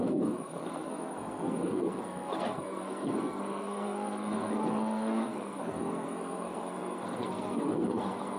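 Rally car's engine heard inside the stripped cabin, running at steady revs along a straight, with a brief drop in pitch about five and a half seconds in. A light knock comes about two and a half seconds in.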